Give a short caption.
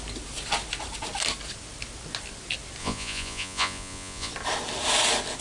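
A long twisting balloon being blown up by mouth: a faint low push of breath.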